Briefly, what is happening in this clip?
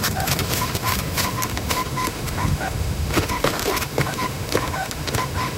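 Metal detector giving short, repeated beeps over a target in the dug soil. The beeps are mostly at one pitch.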